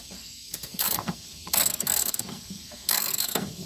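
Hand socket ratchet clicking in about four short bursts as it turns the nut on a riding mower's deck pulley.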